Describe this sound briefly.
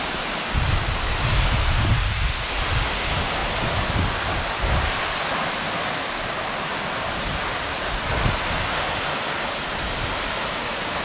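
Waterfall pouring into a shallow rock pool, a steady rush of water.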